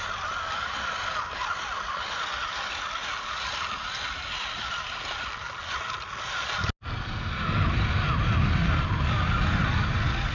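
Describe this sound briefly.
Small electric gear motors of a bamboo toy tractor and harvester whirring steadily.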